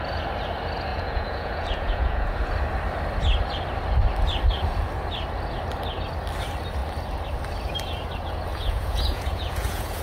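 Outdoor garden ambience: small birds chirping in short, repeated high calls over a steady low rumble of wind on the phone's microphone, with a few low thumps of footsteps or handling about three and a half to four and a half seconds in.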